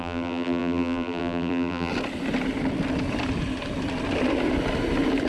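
Electric mountain bike rolling along a dirt trail: tyres on loose dirt and small stones, with the bike rattling over the bumps and a steady drone underneath.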